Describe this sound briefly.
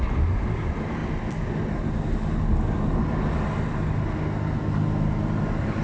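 A car's engine hum and tyre noise on wet asphalt, heard from inside the moving car as a steady low drone.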